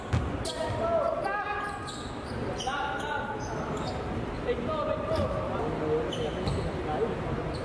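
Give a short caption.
Basketball bouncing repeatedly on an indoor court during a game, with players' voices calling out across a large hall.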